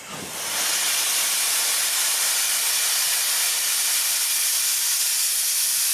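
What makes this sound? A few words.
steam locomotive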